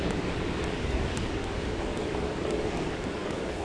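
Falcon 9 rocket's nine first-stage engines heard from the ground during ascent: a steady low rumble with faint crackling.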